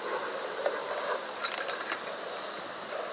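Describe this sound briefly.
Stainless-steel chimney pipe sections and wood-stove parts clinking and scraping as they are handled and slotted together: many sharp metallic clinks, with faint ringing scrapes.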